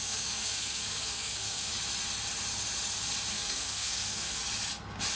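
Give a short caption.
CO2 laser cutting machine cutting 4 mm wood: a steady hiss over a low hum, the hiss briefly cutting out several times.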